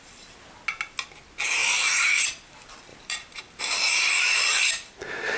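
Steel knife blade drawn along a diamond sharpening rod, making two long, high scraping strokes about two seconds apart, with light clicks of blade against rod between them.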